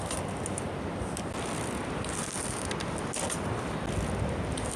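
Tern Crest minivelo bicycle rolling on concrete and having its rear wheel lifted and set down, with scattered clicks and rattles from the bike and one sharper knock about three seconds in.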